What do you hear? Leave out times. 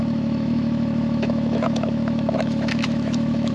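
A vehicle engine idling steadily, an even low hum.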